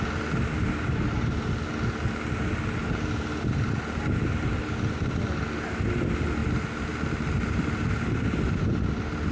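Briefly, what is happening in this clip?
Steady low mechanical rumble with a constant hum and irregular low thuds.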